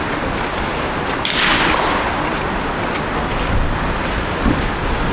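A single .22LR rifle shot about one and a half seconds in: a sharp crack with a short hissing tail that drops in pitch, over steady background noise.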